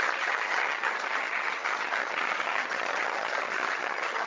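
Audience applauding: many hands clapping together at an even level.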